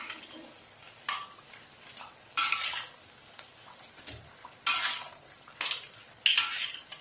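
Metal spatula scraping and clinking against a metal wok and a wire spider strainer as donuts are lifted out of deep-frying oil, in about six short strokes, over a steady sizzle of the hot oil.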